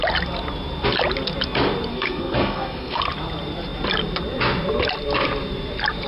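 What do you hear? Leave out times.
Water sloshing and splashing in small irregular clicks and slaps, over a steady high-pitched whine, with faint voices in the background.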